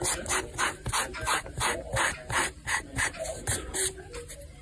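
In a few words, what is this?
eraser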